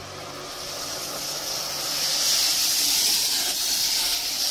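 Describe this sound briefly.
Spray nozzles of an automatic truck wheel-wash bay hissing as water jets fan across the bay.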